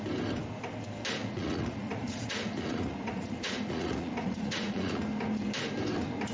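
Metal shaper running at about sixty strokes a minute, taking a cut with a carbide tool: a sharp scraping burst about once a second with each stroke of the ram, over a steady machine hum.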